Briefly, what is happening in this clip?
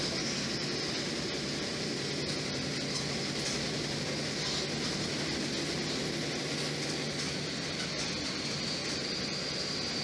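Mercedes-Benz OF-1724 BlueTec 5 bus's diesel engine running steadily while cruising, heard from inside the passenger cabin along with road noise. A higher whine slowly rises and falls a few times.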